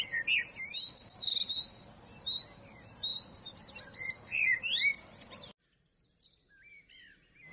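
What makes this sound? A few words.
cattle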